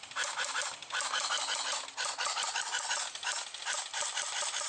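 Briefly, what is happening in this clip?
AK-pattern airsoft rifle firing on full auto: a fast, even rattle of shots in two long bursts.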